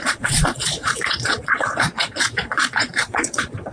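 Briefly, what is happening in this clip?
Close-miked chewing and crunching of a spicy Thai rice noodle salad with raw long beans and fresh herbs: a dense, irregular run of wet mouth clicks and crisp crunches, with no talking.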